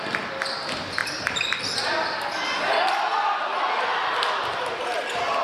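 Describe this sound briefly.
Basketball game in a gym: the ball bouncing on the hardwood court among shouting players and crowd voices, all echoing in the hall.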